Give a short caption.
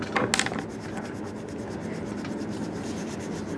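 Fingers and a marker rubbing and scratching on a sheet of paper, with a few sharp taps and knocks, over a steady background hum.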